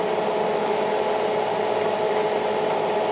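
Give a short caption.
Inside a 2002 Blue Bird CS bus under way.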